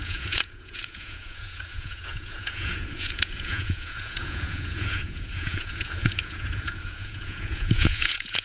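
A skier sliding and tumbling down a steep snow slope after losing an edge: snow sprays and scrapes against the action camera, wind rumbles on the microphone, and scattered knocks come as the camera hits the snow, loudest about eight seconds in.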